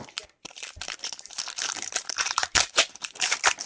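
Silvery plastic trading-card pack wrappers crinkling and tearing as packs are ripped open by hand. A dense, rapid crackle that starts faintly and grows louder from about a second in.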